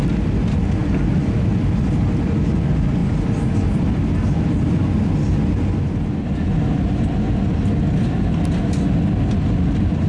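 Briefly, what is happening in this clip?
Steady low rumble of cabin noise inside an Airbus A320 descending on approach, heard from a window seat over the wing.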